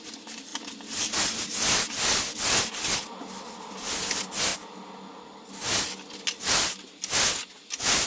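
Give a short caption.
Hand-sanding an acacia tabletop with a sanding pad.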